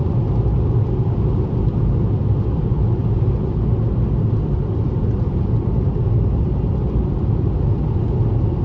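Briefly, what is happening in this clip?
A car driving at steady highway speed: a continuous low rumble of road and engine noise with no change in pace.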